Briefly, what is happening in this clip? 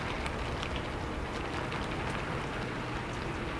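Heavy rain, a steady hiss of falling water with many small drop ticks scattered through it.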